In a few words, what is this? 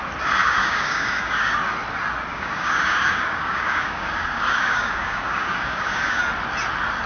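crow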